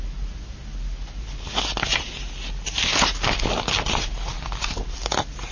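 Handling noise: a run of crinkling, crackling and clicking, like packaging or small items being handled, starts about one and a half seconds in and stops about a second before the end, over a faint steady hum.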